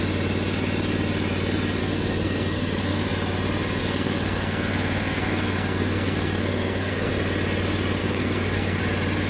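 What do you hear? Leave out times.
Engine of a Toro 30-inch stand-on core aerator running at a steady speed while the machine drives across a lawn.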